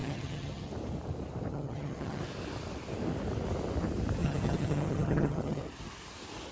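Ocean waves washing onto a beach, with heavy wind buffeting the microphone; the roar swells loudest in the middle and eases off toward the end.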